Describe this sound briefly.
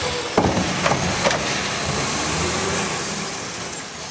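Automated side-loader garbage truck working: its diesel engine and hydraulic arm run steadily as the arm tips a trash cart into the hopper and sets it down, with a few sharp knocks of the cart.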